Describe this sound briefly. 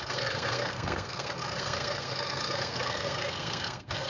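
Scroll saw running and cutting through a stack of three thin hardwood boards.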